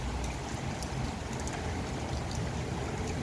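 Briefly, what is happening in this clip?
Gusty wind and rain: a steady low wind rush buffeting the microphone, with rain falling and scattered drips.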